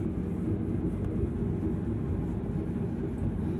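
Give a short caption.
A steady low mechanical hum with a few steady tones in it and an even background noise, broken only by a few faint ticks.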